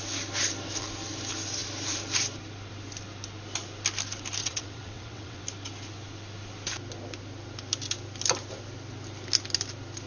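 Scattered light clicks and taps of hands working marzipan cookie dough and a small metal cookie cutter, over a low steady hum that cuts off at the end.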